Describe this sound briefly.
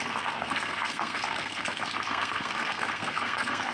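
Battered fish pieces deep-frying in a pan of hot oil: a steady crackling sizzle.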